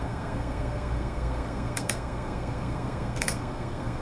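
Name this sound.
computer mouse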